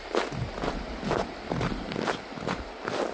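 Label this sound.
footsteps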